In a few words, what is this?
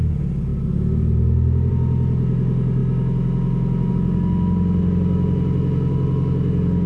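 car exhaust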